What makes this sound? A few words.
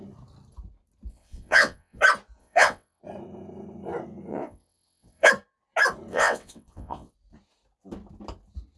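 dog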